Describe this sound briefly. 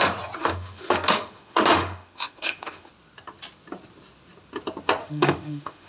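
Plastic knocks and clatter as the washing machine's plastic top housing and panel are handled and shifted by hand.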